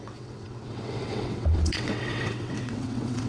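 Handling noise from a Neewer GM27 tripod fluid head being panned by its handle: mostly quiet, with a soft thump about one and a half seconds in and a sharp click just after it.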